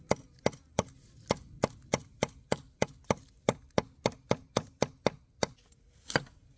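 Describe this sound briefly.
Knife chopping food on a cutting board.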